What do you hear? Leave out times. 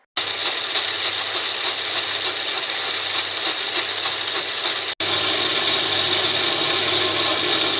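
Homemade metal lathe running with a metal ring spinning in its chuck while a boring tool cuts the inside of the ring.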